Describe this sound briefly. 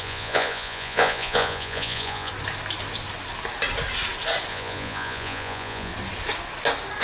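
Garlic and onions sizzling in hot oil in a wok, with a metal spatula scraping and clacking against the pan as they are stirred, in repeated bursts over the steady sizzle.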